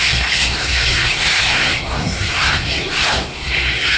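Chalk being wiped off a blackboard: repeated rubbing strokes across the board, about two a second.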